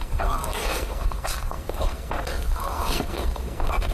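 Close-miked wet mouth sounds of biting and chewing a curry-coated, bone-in piece of mutton eaten by hand: an irregular run of short smacks and clicks over a steady low hum.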